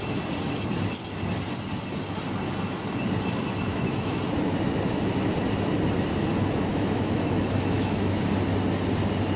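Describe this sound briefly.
Onion-handling conveyors running: a steady mechanical rattle of belts and rollers carrying onions, with the onions tumbling along.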